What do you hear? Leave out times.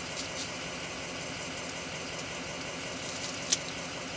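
Steady hum of a truck idling, heard from inside the cab, with a few light clicks from a pocketknife cutting open a small plastic package.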